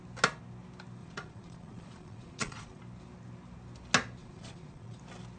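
A kitchen utensil knocking sharply against a dish four times, loudest about half a second in and again about four seconds in, over a steady low electrical hum.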